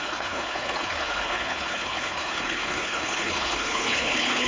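Yeedi Vac Max robot vacuum-mop running just after a restart: a steady mechanical whir with a fast, even ticking rhythm and one click about three quarters of half a second in. From about halfway its motor tone slowly rises in pitch.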